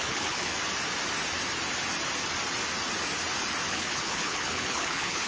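Heavy hail and rain falling hard, a steady, even noise with no single impacts standing out.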